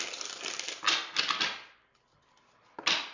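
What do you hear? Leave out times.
A deck of tarot cards being riffle-shuffled by hand and bridged, a rapid fluttering of cards falling together. The pattern is a short burst.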